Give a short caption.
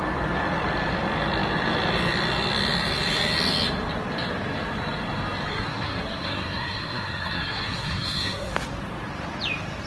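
An aircraft flying overhead.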